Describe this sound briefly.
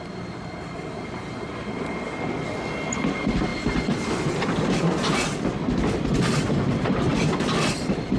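Hiroshima Electric Railway streetcar passing, its wheels clacking over rail joints and points in a run of sharp knocks.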